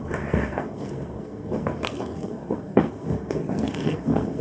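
Hands kneading a soft, sticky banana and lemon bait dough in a steel bowl: faint squishing with a few light clicks.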